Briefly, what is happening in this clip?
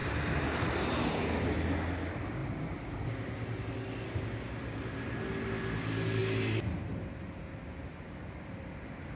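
Street traffic.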